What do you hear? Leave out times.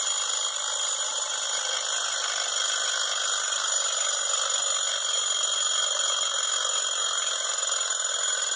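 Mechanical alarm of a Roger's antique wall clock going off: the hammer beats rapidly on the bell, making a steady, continuous metallic ring that starts suddenly and does not let up.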